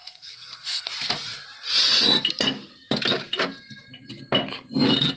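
Irregular metallic clinks and knocks from a steel jack handle and bottle jack being handled and set in place under the vehicle, with a brief rattling burst about two seconds in.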